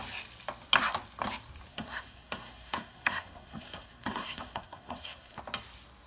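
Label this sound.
frying pan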